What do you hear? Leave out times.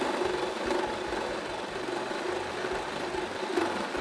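Cordless reciprocating saw cutting through a pine 2x6 board, its blade sawing steadily through the wood with a wavering buzz, running on a battery that is about dead.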